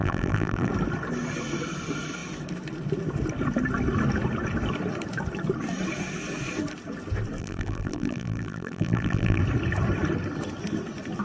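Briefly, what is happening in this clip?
Scuba diver breathing through a regulator underwater.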